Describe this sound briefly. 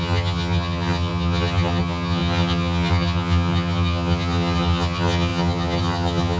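Small engine of an open golf-cart-style vehicle running steadily while driving along, a constant low drone.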